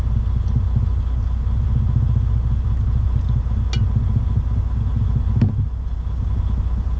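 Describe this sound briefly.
Steady low rumble of a semi truck's idling diesel engine, heard from inside the sleeper cab.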